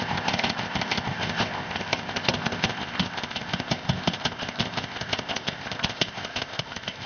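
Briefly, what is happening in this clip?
Zetor diesel tractor engine idling with an even, rhythmic clatter.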